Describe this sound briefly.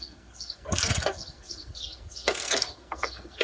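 Socket ratchet wrench worked in short strokes, tightening the 13 mm bolts on a tractor seat bracket: about five separate ratcheting bursts, unevenly spaced.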